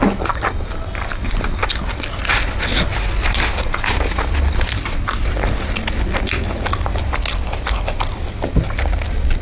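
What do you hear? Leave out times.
Close-miked chewing and biting of soft roti dipped in dal makhani: frequent irregular wet mouth clicks, with crisp crunches here and there.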